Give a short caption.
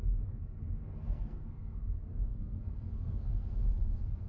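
Car being driven, with a steady low rumble of road and engine noise.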